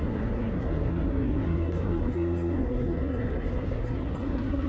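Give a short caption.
A motor vehicle driving at steady speed: a constant engine drone over road and tyre rumble, its pitch drifting slowly up and down.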